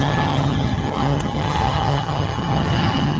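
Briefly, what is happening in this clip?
A jet airliner flies past.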